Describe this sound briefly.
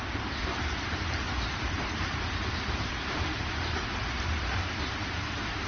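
Steady rain falling, an even hiss with scattered individual drops ticking, over a steady low rumble.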